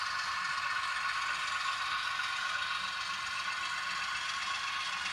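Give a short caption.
HO scale model diesel locomotive pushing a short train of freight cars along the track, giving a steady running and rolling sound.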